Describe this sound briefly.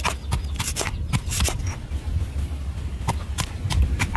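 Pestle pounding garlic and ginger in a heavy stone mortar.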